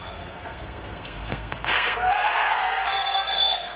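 Several young voices shouting and cheering at a football penalty, with a single ball-kick thud about one and a half seconds in. A steady high tone comes in near the end.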